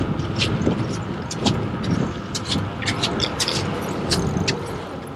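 Steady low rumbling outdoor noise, with many short high-pitched ticks scattered over it.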